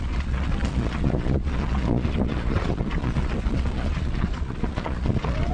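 Wind buffeting the microphone over the constant rattle and clatter of a downhill mountain bike riding rough trail, with many quick knocks. A short rising tone comes near the end.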